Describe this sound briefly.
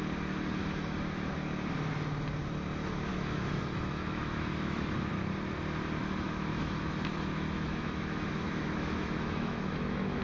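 Motorcycle engine running while riding.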